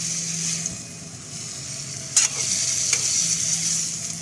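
Bottle gourd chunks sizzling in a hot wok as they are stirred with a metal spoon. The spoon knocks sharply against the pan twice, about halfway through and again a moment later. A steady low hum runs underneath.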